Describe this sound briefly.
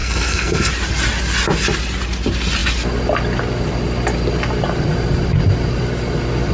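Kitchen prep handling: wet cut kimchi scraped and pressed into a glass food container.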